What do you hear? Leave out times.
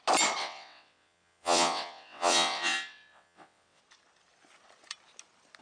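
Four gunshots in two quick pairs, each shot ringing out and fading, with a metallic ring trailing after the last shot.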